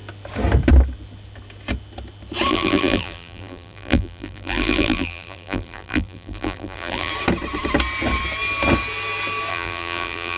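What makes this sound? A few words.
polisher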